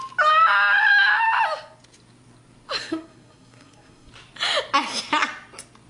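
A woman's high-pitched squeal, about a second and a half long, in reaction to the burn of a very hot chicken wing, followed by short bursts of laughter.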